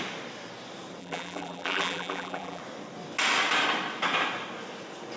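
Iron weight plates and the steel lever arm of a plate-loaded gym machine clanking as it is worked. There is a series of sharp metal clanks that ring briefly, and the loudest comes just under three and a half seconds in.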